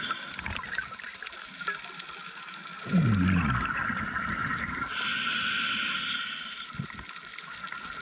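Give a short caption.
A scuba diver breathing through a regulator underwater.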